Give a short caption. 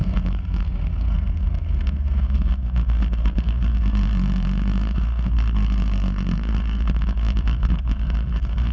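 A vehicle engine running steadily with a deep, continuous rumble as it drives along a dirt road.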